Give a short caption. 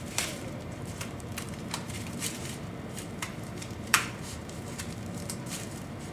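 Scissors snipping through thick honeycomb paper: scattered short sharp snips with paper handling.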